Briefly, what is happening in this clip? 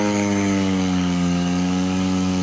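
Ryobi 40V HP brushless 20-inch cordless push mower running as it cuts grass: a steady electric hum with a hiss of blade and clippings.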